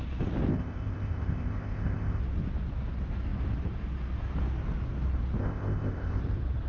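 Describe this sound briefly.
Steady road and traffic noise from a car driving uphill, heard through a GoPro with wind rumbling on its microphone.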